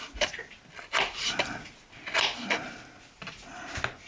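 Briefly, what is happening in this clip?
A kitchen knife slicing raw potatoes into chip strips on a wooden chopping board: a run of short cuts, each ending in a tap of the blade on the board.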